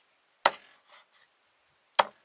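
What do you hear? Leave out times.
A knife chopping raw chicken on a wooden chopping board.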